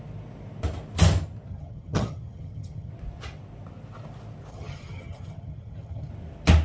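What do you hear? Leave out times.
Hand tools and boards being picked up and set down on a vinyl-tile floor: a few sharp knocks and clacks.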